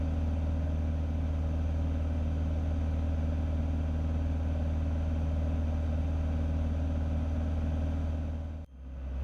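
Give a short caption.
Cessna 182's piston engine and propeller droning steadily, heard inside the cabin.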